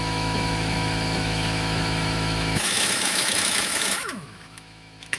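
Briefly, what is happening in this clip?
Husky cordless impact wrench hammering steadily on a sway bar link nut, trying to break it loose.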